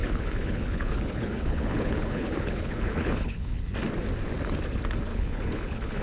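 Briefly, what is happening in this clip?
Mountain bike riding down a dirt and gravel trail: a steady, loud rumble of tyres on the ground and wind on the microphone, with frequent rattles and clicks from the bike over rough ground.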